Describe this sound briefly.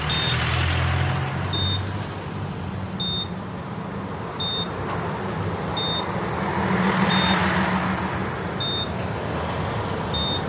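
A vehicle skidding with its tyres squealing.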